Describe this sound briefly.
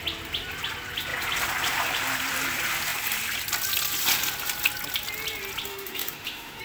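Water trickling and splashing around plastic crates of live, freshly harvested catfish being handled, with scattered sharp knocks and clicks.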